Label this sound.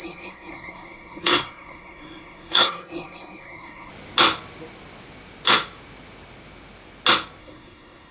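metronome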